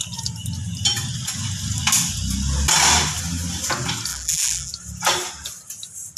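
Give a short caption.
Used engine oil dripping into a drain pan, with a few sharp clicks and knocks from handling the removed oil filter.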